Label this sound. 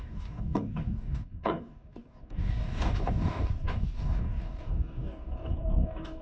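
wind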